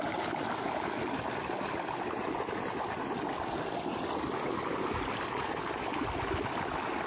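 Irrigation water gushing from a motor pump's outlet pipe into field furrows, a steady rushing.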